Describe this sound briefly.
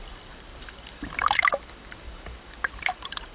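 Seawater sloshing and splashing right at the microphone as it bobs at the surface among swimmers, with scattered small splashes and drips.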